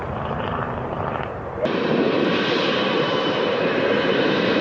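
Jet airliner engines running on the runway, a steady rushing noise. About one and a half seconds in it changes abruptly to a louder, brighter rush with a thin high whine.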